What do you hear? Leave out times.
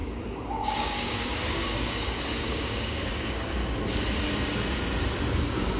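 Rome Metro train pulling into the station and braking to a stop, its rumble growing louder as it arrives. Bursts of hissing come and go throughout.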